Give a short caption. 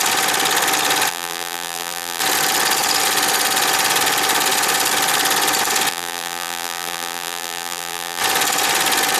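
Super 8 film projector running: a steady mechanical whir with a constant whine that does not change.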